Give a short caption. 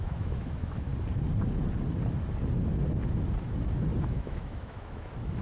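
Wind buffeting a handheld camera's microphone in gusts while someone walks across grass, the rumble swelling and easing.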